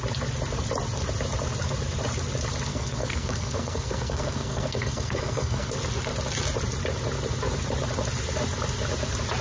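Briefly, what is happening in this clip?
Catfish fillets deep-frying in a wide pan of hot avocado oil: a steady sizzle and bubbling with scattered small pops.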